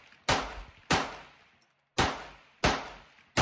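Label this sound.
rifle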